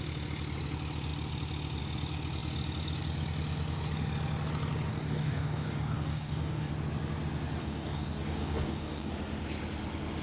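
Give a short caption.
Surjeet six-fan thresher running steadily under load as crop is fed in, driven by a John Deere 5038D tractor's three-cylinder diesel engine: a constant machine drone of engine, threshing drum and fans.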